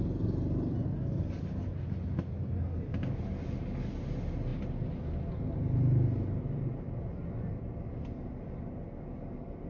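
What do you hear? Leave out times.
Street traffic heard from a stopped vehicle.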